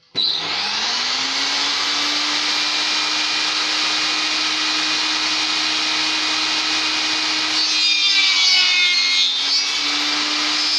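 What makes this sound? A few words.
circular saw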